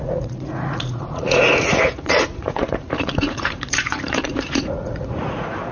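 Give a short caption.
Close-miked chewing of cheesy baked lasagna: wet, sticky mouth sounds with many small clicks, and a few louder bursts spread through as mouthfuls are taken.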